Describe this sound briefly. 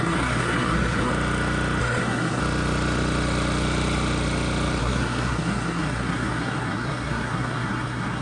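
Wacker GP2500 portable gas generator with its Honda engine running steadily at constant speed.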